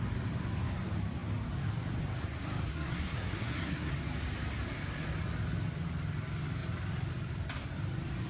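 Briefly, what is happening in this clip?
Road traffic: car and motorbike engines running and passing close by, a steady low rumble that swells and eases as vehicles go past.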